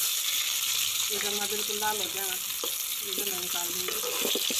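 Stuffed bitter gourds, wrapped in thread, sizzling steadily as they fry in hot oil in an iron kadhai. A quick run of clicks comes about four seconds in.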